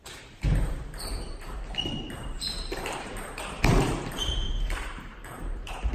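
Table tennis ball bouncing and clicking, a string of short high pings, with a few dull thuds among them, echoing in a large sports hall.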